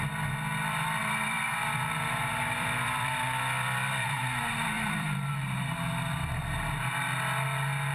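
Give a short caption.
Ferrari 430 GT Cup race car's V8 engine at full racing effort, heard from inside the cockpit. The engine pitch climbs and drops repeatedly over the lap as it accelerates, shifts and slows for corners.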